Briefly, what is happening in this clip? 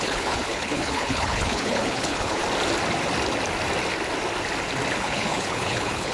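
Stream water flowing steadily, an even rushing noise.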